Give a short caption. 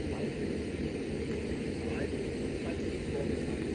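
Steady low outdoor rumble, with a few faint knocks.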